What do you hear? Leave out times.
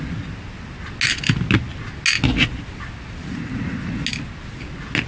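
Small metal parts of the disassembled hair-cutting shears (pivot screw and washers) clicking and clinking against a small round metal tin as they are put into it. About ten sharp clicks, scattered.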